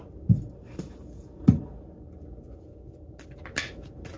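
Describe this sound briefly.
A deck of tarot cards handled and dealt by hand, with scattered soft flicks and taps as cards slide off the deck and are laid on a stone countertop.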